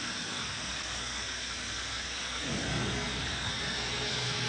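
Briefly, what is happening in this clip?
Vacuum frying machine running: a loud, steady hiss.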